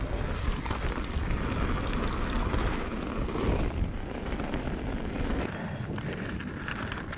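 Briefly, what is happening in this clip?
A mountain bike riding fast down a dirt forest trail: wind rushing over the GoPro microphone and tyres rolling on dirt, with frequent rattles and knocks from the bike over roots and stones.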